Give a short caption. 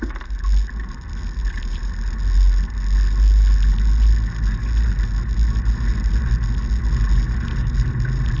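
Riding noise of a fatbike on packed snow: the wide tyres rolling and wind on the action camera's microphone make a steady low rumble.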